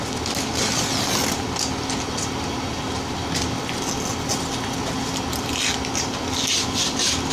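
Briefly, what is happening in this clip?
Crackling and crinkling of a thin plastic membrane keypad and its adhesive-backed liner being handled and peeled apart, in scattered small ticks.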